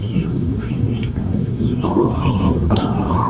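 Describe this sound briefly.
Kitten chewing fish bones, with a few faint sharp crunches, while birds chirp in the background.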